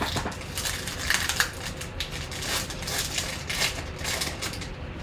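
Foil wrapper of a 2021 Panini Prizm football card pack being torn open and peeled back by hand: a run of crinkling and tearing with many sharp crackles.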